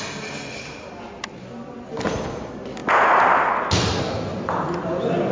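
Bocce balls knocking on an indoor court: a few sharp clicks, and a louder noisy burst a little past halfway followed by a lower rumble. Voices carry in a large hall behind.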